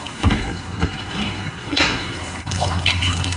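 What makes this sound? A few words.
water tap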